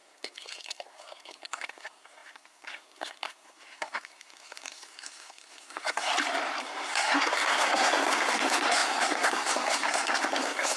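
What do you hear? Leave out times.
Soapy water and ore in a plastic bucket being churned hard by hand to whip up flotation froth.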